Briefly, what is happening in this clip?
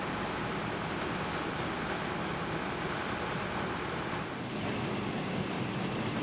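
Fire apparatus engines and pumps running at the scene in a steady drone.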